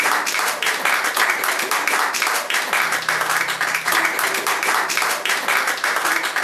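Small audience applauding: many hands clapping in a dense, steady patter.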